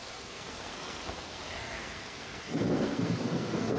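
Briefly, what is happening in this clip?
Film storm ambience.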